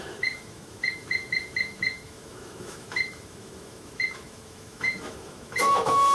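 Sam4S NR-500 series cash register: about nine short key-press beeps as menu keys are pressed, five in a quick run near the second second. About five and a half seconds in, its built-in receipt printer starts printing the stock report.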